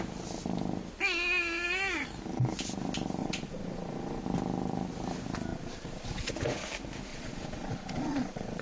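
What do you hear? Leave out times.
Ten-week-old kittens purring.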